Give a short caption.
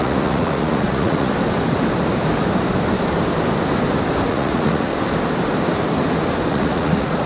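River whitewater rushing steadily over a rocky drop, a continuous loud rush of water.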